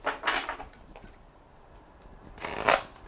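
A tarot deck riffle-shuffled by hand and bridged, the cards fluttering and cascading in short rustling bursts near the start and again near the end, with a quiet pause in between.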